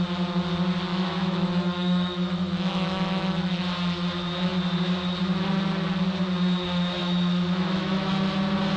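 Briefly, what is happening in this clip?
Hexacopter's six electric motors and propellers droning at a steady pitch from the camera on board the craft, with small shifts in pitch as it manoeuvres.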